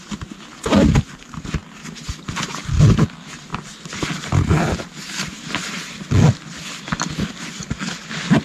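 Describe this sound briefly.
Scattered low thumps and rustling.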